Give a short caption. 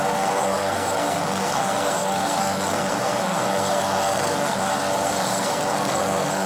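Military helicopter running on the ground, its engines and rotor giving a loud, steady hum and whine that holds one pitch throughout.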